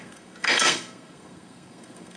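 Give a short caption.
Thin sheet-metal winch plate being handled and fitted into a bench vise's jaws: irregular light clicks, taps and scrapes of metal on metal.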